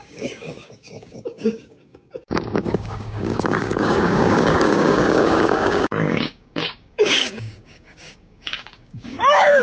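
A rock scraping and rattling along asphalt as a dog pushes it with its paws, for about three and a half seconds. Near the end comes a dog's short, loud, high yelp.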